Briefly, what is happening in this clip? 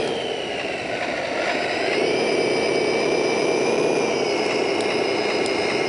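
Electric gear motors of a 3D-printed 1:14 scale RC bulldozer whining steadily as it drives over loose soil.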